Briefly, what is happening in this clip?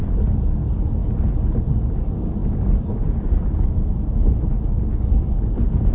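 A car driving along a city road.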